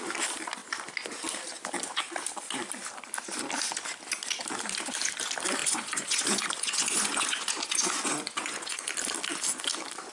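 Staffordshire Bull Terrier puppies suckling from their mother: a dense, irregular run of quick wet clicks and smacks from nursing mouths.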